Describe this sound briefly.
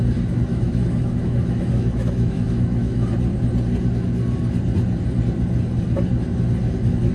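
A steady low mechanical hum, with a few faint clicks.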